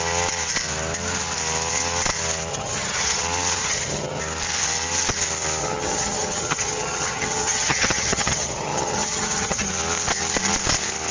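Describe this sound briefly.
Backpack brush cutter engine running at high speed as the blade slashes through weeds and ferns. Its pitch wavers up and down continually, with frequent sharp ticks from the blade striking the undergrowth.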